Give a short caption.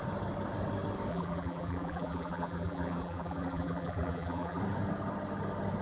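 Heavy diesel engines of the recovery tow trucks and excavator idling steadily, a low, even hum.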